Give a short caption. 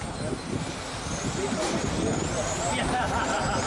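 Electric 1/10-scale RC touring cars racing, their 21.5-turn brushless motors giving high whines that rise in pitch again and again as the cars accelerate out of the corners.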